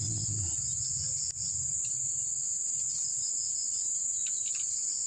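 Loud, steady, high-pitched insect chorus shrilling without a break, with a few faint light clicks about four and a half seconds in.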